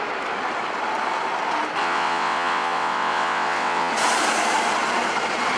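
City buses running as they pull through a bus station, a steady engine and road noise, with a sudden burst of compressed-air hiss from a bus's air brakes about two-thirds of the way through.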